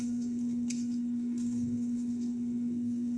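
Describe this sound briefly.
Small screws and the metal hot-end fan shroud of a 3D printer being handled while it is taken apart: faint scattered clicks.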